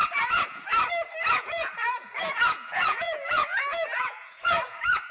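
Hunting dogs yelping and barking in a rapid, high-pitched run, several calls a second.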